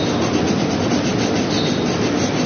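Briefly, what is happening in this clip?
Red colored pencil scratching across paper in quick repeated back-and-forth strokes, faint.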